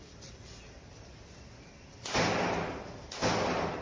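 Two 9 mm shots from a Glock 17 Gen 5 pistol, about a second apart and starting a little past halfway, each followed by a long echoing tail as the rounds are fired down into a brick-lined well.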